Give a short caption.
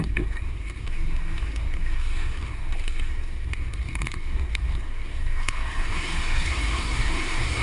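Wind rumble on a fender-mounted camera and the Ford F-150's front tyre hissing through water on wet pavement.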